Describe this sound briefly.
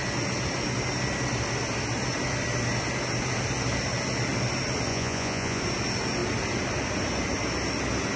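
Mono-layer blown film extrusion line running steadily: a constant machine drone with a low hum and a few steady high whines as the film runs over the rollers.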